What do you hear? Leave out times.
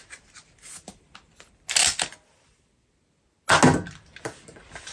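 Toy foam-dart pistol being handled, loaded and fired over and over.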